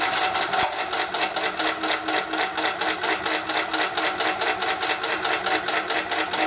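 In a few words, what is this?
generator engine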